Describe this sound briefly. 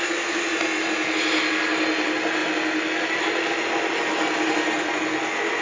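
A power tool running steadily.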